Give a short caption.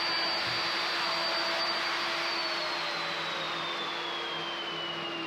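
Electric plunge router with a dust-extraction vacuum running at full speed while cutting around a wooden template: a steady high whine over a rushing hiss.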